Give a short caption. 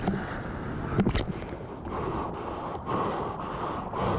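Water splashing and wind rushing over a board-mounted action camera as a surfer paddles a surfboard out through the surf.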